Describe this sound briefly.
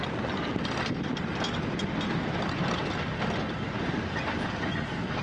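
Steam locomotive hauling a goods train, growing steadily louder as it approaches.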